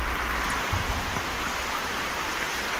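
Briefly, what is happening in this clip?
Fast river current running over a shallow riffle: a steady, even hiss of flowing water.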